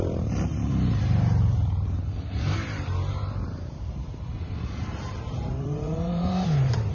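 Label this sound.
motorcycle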